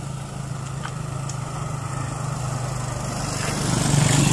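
Motorcycle-with-sidecar tricycle engine running as it approaches, getting steadily louder over the last couple of seconds and loudest near the end as it comes close.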